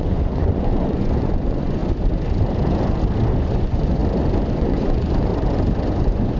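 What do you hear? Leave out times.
Vintage tractor engines running steadily under load while pulling mounted ploughs through the soil.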